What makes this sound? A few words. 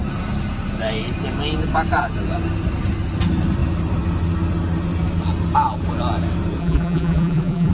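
truck engine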